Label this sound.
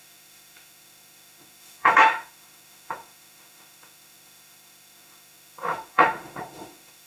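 axe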